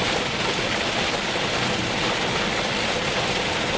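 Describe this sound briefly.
Heavy rain falling steadily, with the hiss of a car driving on a wet road: an even, unbroken wash of noise.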